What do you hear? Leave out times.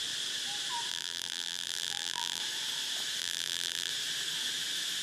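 Steady, high-pitched drone of insects.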